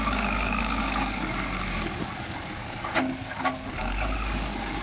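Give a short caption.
Backhoe loader's diesel engine working under load as its front bucket pushes through brush and scrapes the ground.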